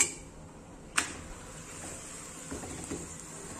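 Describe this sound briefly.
Jaggery dashmi flatbread frying in ghee on a hot tava: a steady sizzle, with a spatula knocking and scraping against the griddle several times.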